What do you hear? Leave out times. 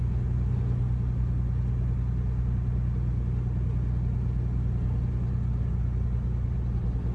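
Steady low drone of a vehicle cruising at constant speed, heard from inside the cab: engine hum and road noise, unchanging throughout.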